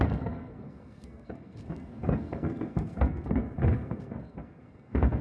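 Fireworks show: aerial shells bursting in rapid succession, a string of deep booms. A burst opens the sound, a dense cluster of bangs falls in the middle, and a single loud boom comes about a second before the end.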